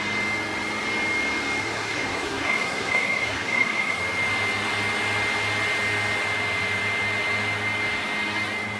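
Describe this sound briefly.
Gas-powered leaf blower running steadily close by, with a constant high whine; its engine note rises a few times as it is revved up.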